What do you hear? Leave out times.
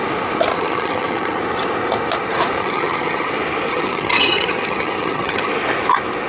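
Scattered clinks and clicks of small hard objects being handled, a few of them with a brief ring, over steady background noise.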